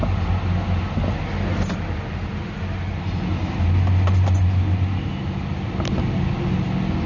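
A steady low hum with a few scattered light clicks and knocks, louder for a moment about halfway through.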